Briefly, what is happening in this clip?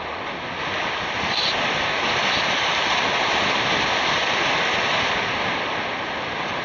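Wind rushing over the microphone of a paraglider in free flight, swelling and fading.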